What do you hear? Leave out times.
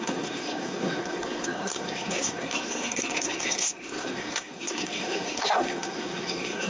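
Hand tools and loose bolts clinking and clattering as they are picked up and set down on the ground during motorcycle swing-arm removal.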